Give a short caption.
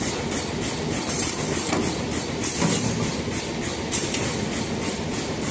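High-speed T-shirt bag sealing and cutting machine running.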